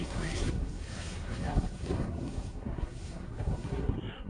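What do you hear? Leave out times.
Wind buffeting the microphone aboard a small boat under way, over a steady low drone.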